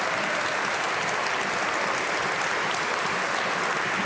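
Many people applauding: dense, steady clapping from a crowded chamber.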